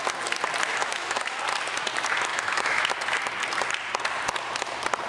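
Spectators applauding: many hands clapping in a steady, dense patter.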